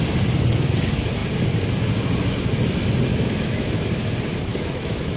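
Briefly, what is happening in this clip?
Steady low rumble of road traffic: vehicle engines and tyres on the street.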